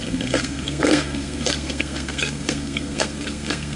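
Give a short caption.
Close-miked biting and chewing of crunchy cheddar-crusted fried chicken drumsticks: many short crisp crunches, one after another.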